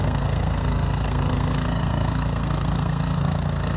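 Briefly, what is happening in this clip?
Gas snowblower engine running steadily.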